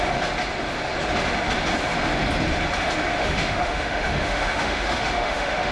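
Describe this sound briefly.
Aeroexpress electric train running along the track, heard from on board: a steady rumble of wheels on rails with a constant hum and a few faint clicks of wheels over rail joints.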